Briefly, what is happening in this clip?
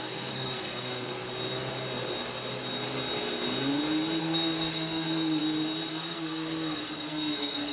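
A 5-horsepower shop vac and a gutted Bissell upright's brush-roll motor running together, vacuuming carpet through a hose: a loud steady whine with high whistling tones over a lower hum.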